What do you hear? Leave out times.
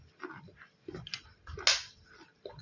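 A person chewing a soft slate pencil.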